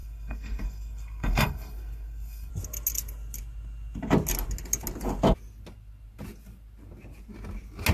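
Handling of the truck cab's sun visor and headliner trim while a wire is tucked along it: a few separate sharp plastic clicks and knocks with light rustling between them.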